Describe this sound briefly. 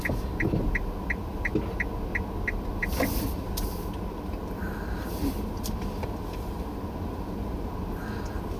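Car cabin noise: a low road rumble that fades as the car slows almost to a stop on a rough lane.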